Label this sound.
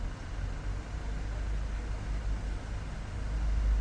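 diesel train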